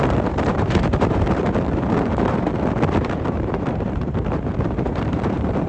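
Wind buffeting the microphone of a handlebar-mounted camera while riding along a road: a steady low rush with frequent faint crackles.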